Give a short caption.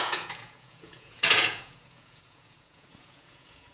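Slotted metal spatula scraping and clanking against a steel wok while stir-frying, in about seven irregular strokes and bursts. A faint steady low hum runs underneath.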